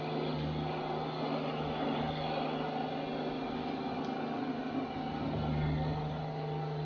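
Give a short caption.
Diesel engine of a TYM T224 subcompact tractor running steadily at working speed, swelling slightly in level now and then.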